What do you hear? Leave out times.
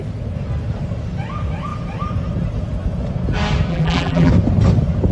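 Low rumble of slow-moving pickup trucks in a parade.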